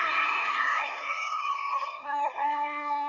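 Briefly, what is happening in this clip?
Two cats squaring off before a fight, yowling.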